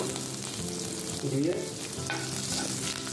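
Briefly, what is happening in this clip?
Chilies frying in hot mustard oil in a kadai, with a steel spatula stirring and scraping against the pan in scattered strokes.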